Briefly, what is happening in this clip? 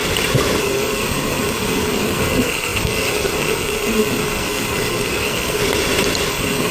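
Steady, muffled water noise as picked up by a submerged camera, with scattered faint clicks and taps.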